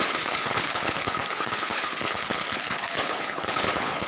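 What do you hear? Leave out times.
Fireworks crackling.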